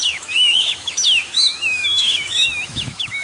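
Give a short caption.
Oriental magpie-robin singing.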